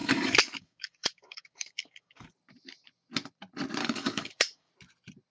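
Plastic shrink wrap being cut and torn off a cardboard box, crinkling in two longer rustles, one right at the start and one about three seconds in, with scattered sharp crackles and clicks between.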